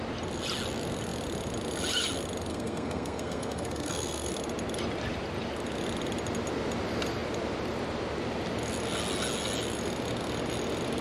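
Spinning reel being cranked against the pull of a hooked alligator, its gears whirring and clicking in spells, loudest about one and a half seconds in, over a steady rushing noise.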